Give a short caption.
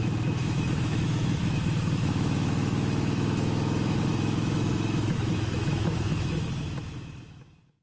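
Motorcycle engine running at a steady cruising speed, its low drone holding an even pitch without revving.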